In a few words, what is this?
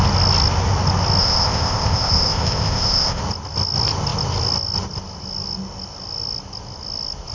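insect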